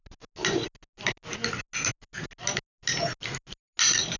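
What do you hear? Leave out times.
Metal spoon stirring yoghurt and frozen raspberries in a glass bowl: faint, irregular clicks and scrapes of the spoon against the glass.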